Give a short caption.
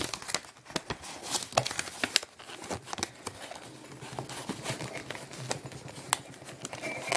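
Paper gift wrapping crinkling and rustling as packing tape is peeled and torn off a small box, with scattered clicks and knocks of handling.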